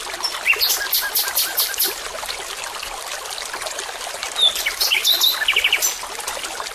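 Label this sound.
bird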